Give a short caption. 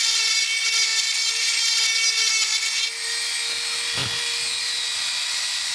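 Flex-shaft die grinder running with a steady high whine while its small burr cuts an oil groove into the cast-iron ways of a metal planer, a hissing grinding noise over the whine.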